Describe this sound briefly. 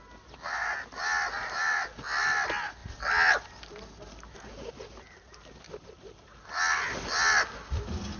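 A flock of house crows cawing.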